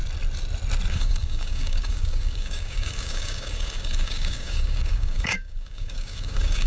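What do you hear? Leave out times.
Mountain bike rolling fast down a dirt singletrack: tyres scraping and crunching over loose dirt, with sharp knocks and rattles as the bike hits bumps.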